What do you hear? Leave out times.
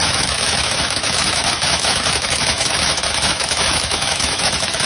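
Phantom Fireworks Alpha Wolf ground fountain spraying crackling sparks.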